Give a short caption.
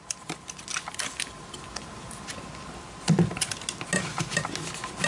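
Clicks and small metallic rattles as a DSLR fitted with a leather hand strap, with its metal buckle and strap fittings, is handled and turned over.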